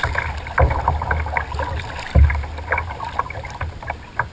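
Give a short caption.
Small waves lapping and slapping against the hull of a Wilderness Systems Tarpon 100 sit-on-top kayak, with scattered drips and splashes, a low wind rumble on the microphone and two heavier thumps.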